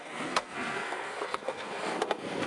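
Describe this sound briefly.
Skateboard wheels rolling in a continuous rushing noise, broken by repeated sharp clacks of the board and trucks striking the ground and obstacles.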